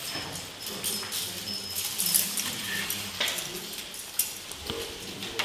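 Handcuffs and a restraint chain clicking and clinking as a guard unlocks them from a prisoner's wrists: a handful of sharp, irregular metal clicks over a low room murmur, the loudest just before the end.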